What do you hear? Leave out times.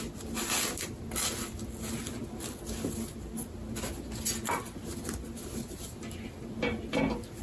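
Packaging being handled by hand: scattered light clicks, taps and rustles of packing material.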